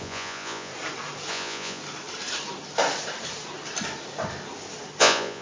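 Fingers rubbing and scratching through thick hair against the scalp, a faint scratchy rustle, with two sharper scratches about three seconds in and about five seconds in.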